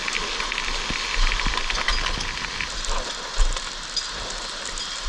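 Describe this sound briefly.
Footsteps over loose beach boulders and stones: irregular clicks, knocks and scrapes of feet and carried gear on rock, under an uneven low rumble.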